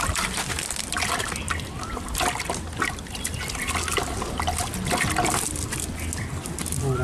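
Wet cast net being shaken out on a muddy pond bank, with irregular wet slaps and patters as the catch of fish drop and flap on the mud and water trickles and drips from the net.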